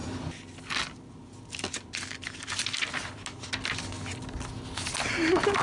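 A photo print and a cheap picture frame being handled: paper and wrapping rustling and crinkling, with a sharp click just after half a second in and a run of small clicks and taps from the frame and its backing.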